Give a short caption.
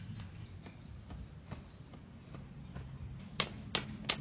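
Tent pegs being hammered into the ground.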